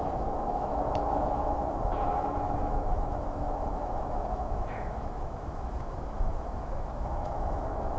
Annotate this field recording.
I ofter return to the favourite listening places. Especially if it is some abandoned object, half decayed buildings, relicts from soviet era. The abandoned metallic watertower hidden amongst the trees - it is practically unseen in summertime. And it stands like some almost alien monster in winter's landscape. The sound study. Small omnis placed inside of pipe and contact mics on the body of tower.